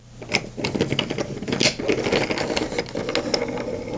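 Wooden toy train engine pushed by hand along wooden railway track: its wheels roll with a run of irregular clicks and clacks, the loudest a little before the two-second mark.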